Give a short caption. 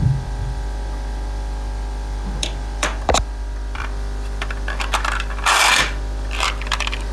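Small objects handled and set down on a wooden tabletop.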